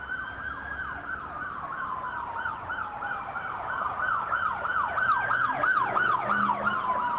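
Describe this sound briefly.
Emergency-vehicle siren wailing in slow rising and falling sweeps.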